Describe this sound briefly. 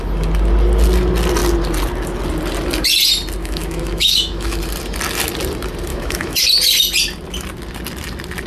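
Clear plastic packaging bag crinkling in short, irregular bursts as it is opened and handled, over a low steady hum.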